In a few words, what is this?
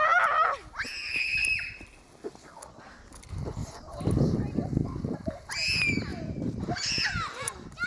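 children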